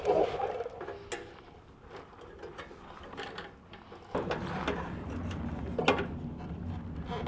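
Ratcheting box-end wrench clicking as bolts are turned, with scattered metal clinks of tools. A low steady hum comes in about halfway.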